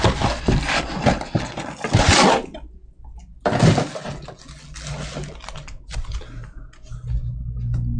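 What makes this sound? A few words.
plastic wrapper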